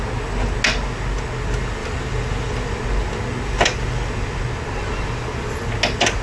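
Four sharp clicks over a faint room hum, from the front-panel buttons of an SFR fibre box being pressed to switch it off for a restart. The first click, about half a second in, is the loudest, and the last two come close together near the end.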